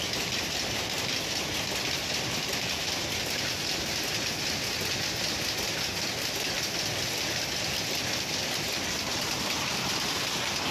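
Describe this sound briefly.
Power looms running in a weaving shed: a loud, dense, steady clatter of many rapid strokes that never pauses.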